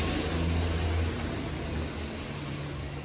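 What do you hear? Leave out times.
A motor vehicle's engine running close by.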